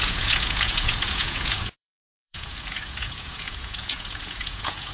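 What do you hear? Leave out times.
Hot oil sizzling around besan-battered eggplant and spinach pakoras deep-frying at medium-to-low heat.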